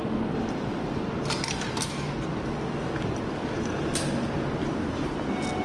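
Steady low rumble and hiss of a train station concourse, with a few light clicks about one and a half to two seconds in and again around four seconds in.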